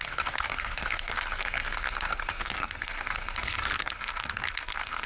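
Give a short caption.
Heavy rain striking the camera close to the microphone: a dense, steady crackle of drop hits over a rain hiss, with a faint low rumble underneath.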